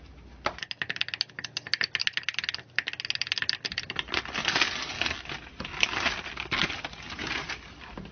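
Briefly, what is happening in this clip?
A wooden spoon clinking and scraping against a small glass beaker as a sauce is stirred, a dense run of small clicks and crackles.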